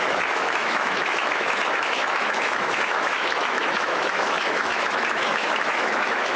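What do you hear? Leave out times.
Banquet audience applauding steadily.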